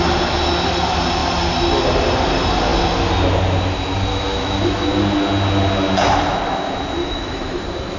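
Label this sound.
RC helicopter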